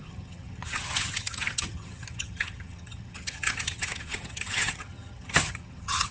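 Irregular crackly, crunching bursts from snack food being handled and eaten, in two clusters, with two sharp crackles near the end, over a steady low hum.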